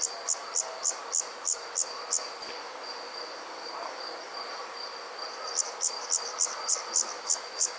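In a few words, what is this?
insect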